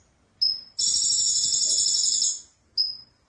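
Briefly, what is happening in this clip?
Caged songbird singing.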